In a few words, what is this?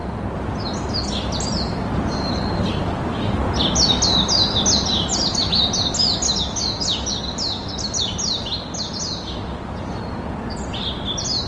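bird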